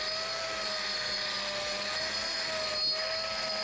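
Hand-held concrete grinder with a PKD (polycrystalline diamond) disc grinding a concrete slab, running steadily at full speed with a high whine that wavers slightly as the disc is pressed on, over a hiss of grinding and dust extraction.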